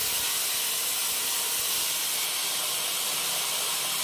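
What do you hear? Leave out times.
Band sawmill running steadily, its blade cutting lengthwise through a teak log.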